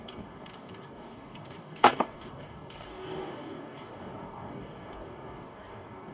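Two sharp knocks in quick succession about two seconds in, after a few faint clicks, over a low steady background.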